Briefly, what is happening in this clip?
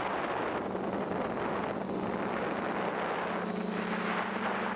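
Electric motors and propellers of a small FPV aircraft, heard from its onboard camera, with wind rushing over the microphone.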